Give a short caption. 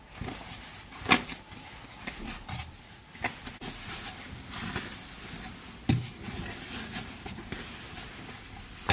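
Hands kneading fresh spinach pasta dough on a floured wooden cutting board: soft rubbing and pressing, broken by a few sharp knocks of the dough and hands against the board.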